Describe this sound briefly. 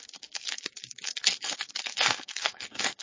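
2017 Bowman Platinum baseball card pack wrappers crinkling and tearing open by hand. The crackling comes in two long stretches.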